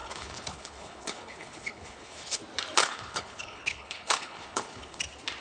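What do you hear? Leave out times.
Badminton rackets striking a shuttlecock back and forth in a fast doubles rally: about seven sharp cracks at irregular intervals, including a smash.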